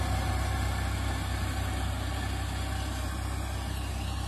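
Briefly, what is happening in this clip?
Eicher 557 tractor's diesel engine running under load, driving a rear-mounted mulcher that is shredding rice straw. The steady low engine drone and the mulcher's broad whirring noise fade gradually as the tractor pulls away.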